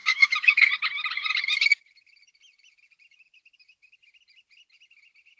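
Eurasian oystercatcher piping: a rapid, even run of loud high notes. About one and a half seconds in it drops abruptly to a much fainter trill that carries on.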